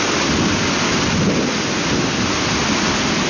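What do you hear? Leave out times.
Water rushing over a low concrete weir in a dense, even wash of noise.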